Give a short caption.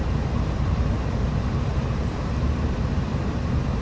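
Inside a double-decker bus.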